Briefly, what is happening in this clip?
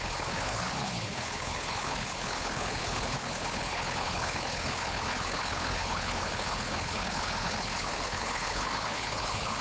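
5.9-litre 12-valve Cummins inline-six diesel running steadily just after being started, following fresh fuel filters and an oil change.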